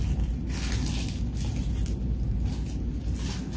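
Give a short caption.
Paper sandwich wrapper crinkling and rustling as it is pulled open from around a fast-food burger, in a string of short, irregular rustles.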